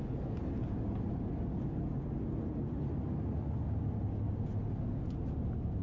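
A boat's engine running with a steady low drone, heard from on board.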